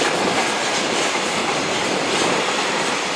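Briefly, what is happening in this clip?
Freight train passing at speed, its wagons clattering over the rail joints in a long run of rhythmic clicks.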